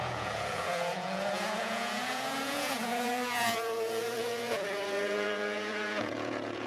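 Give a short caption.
Toyota Yaris GR Rally1 rally car's turbocharged four-cylinder engine at full throttle. Its pitch climbs through the gears and drops sharply at each shift and braking, with a few sharp cracks along the way. It grows louder as the car comes up the road and passes close by.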